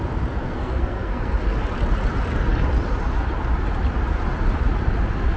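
City street ambience: a steady rumble of road traffic that slowly grows louder, as of a vehicle approaching.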